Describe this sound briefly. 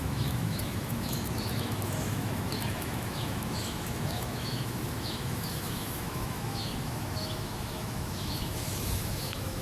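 Outdoor ambience of small birds chirping, short high chirps coming in irregular clusters throughout, over a low steady hum.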